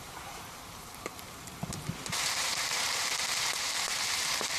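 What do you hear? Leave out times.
Vegetables sizzling in a wrought iron frying pan over a wood fire, with sharp crackles and pops from the burning wood.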